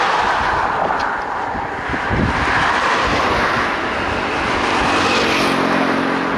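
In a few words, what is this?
train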